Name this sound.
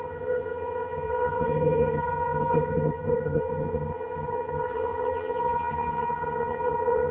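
civil defense siren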